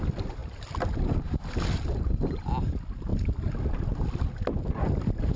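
Kayak paddling: a double-bladed paddle dipping and splashing, with a few sharp knocks. Steady wind rumble on the microphone runs underneath.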